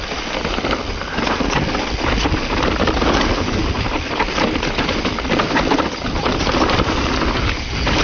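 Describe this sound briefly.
Mountain bike riding over a rough forest trail: continuous wind buffeting on the microphone, with the rumble of tyres and many small knocks and rattles from the bike.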